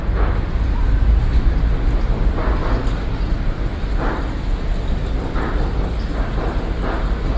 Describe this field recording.
Cooking, Sony PCM D50 + Soundman OKM II